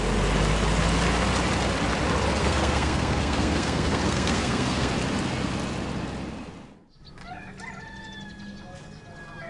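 A car pulling away, a loud rush of engine and tyre noise with a low rumble that starts suddenly and fades out about seven seconds in. Then a rooster crows.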